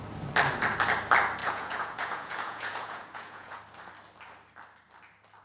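Audience clapping. It breaks out about half a second in, is loudest at the start, then thins out and fades away.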